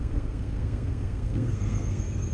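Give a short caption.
Husqvarna Nuda 900's parallel-twin engine running on a steep downhill ride through hairpins, its revs repeatedly rising and falling with brief breaks as the throttle is closed and opened or gears are changed.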